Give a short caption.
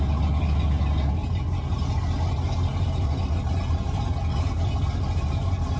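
Inboard engine of a classic mahogany runabout running steadily at idle.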